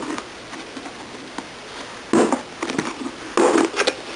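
Latches of a hard plastic pistol case snapping open: two sharp clicks just over a second apart, each followed by a few smaller clicks of handling.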